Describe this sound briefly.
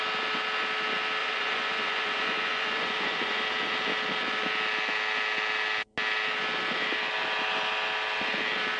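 Engine and pusher propeller of a single-seat FlightStar ultralight running steadily in cruise flight: a constant hum with one strong tone.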